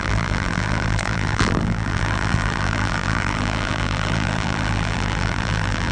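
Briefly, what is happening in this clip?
Suzuki Carry kei truck's engine idling steadily.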